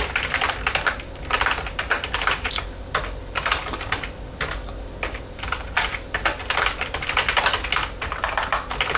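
Typing on a computer keyboard in quick bursts of keystrokes with short pauses between, the longest run in the last few seconds.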